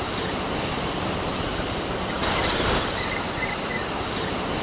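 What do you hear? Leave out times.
Ocean surf washing up the beach, with wind rumbling on the microphone.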